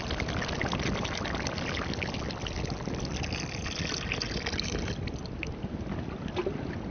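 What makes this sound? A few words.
liquid pouring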